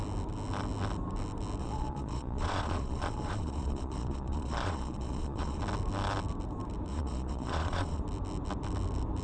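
Steady rumble of a car's engine and tyres on a wet, snowy road, heard inside the cabin. About every two seconds a windshield wiper swishes across the glass with a short, grainy scrape.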